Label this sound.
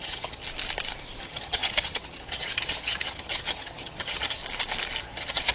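rustling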